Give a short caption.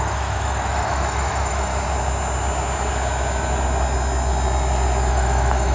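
RC model airplane's motor and propeller running steadily as it flies low past, over a strong steady low rumble.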